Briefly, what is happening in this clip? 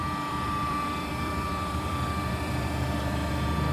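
Polar N92 Plus paper guillotine switched on and running idle: a steady machine hum with several constant tones.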